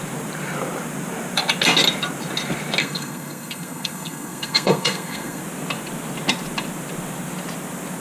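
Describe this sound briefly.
Scattered small metal clicks and clinks, with a few sharper knocks, of hardware and hand tools being handled while plow-mount U-bolts are fitted through an ATV's skid plate.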